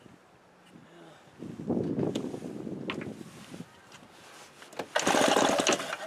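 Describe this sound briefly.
Two-stroke engine of a Remington Super 754 chainsaw being pull-started. It fires in several short bursts.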